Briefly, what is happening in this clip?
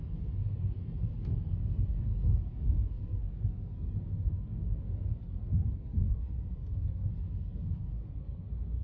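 Steady low rumble of a Toyota Camry driving on wet city streets, with a faint hiss of tyres on the wet road above it.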